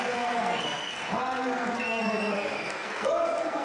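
Audience applause, with a man's amplified voice coming through the hall's PA in drawn-out phrases of about a second each.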